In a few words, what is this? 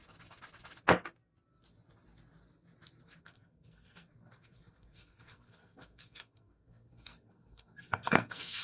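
toothbrush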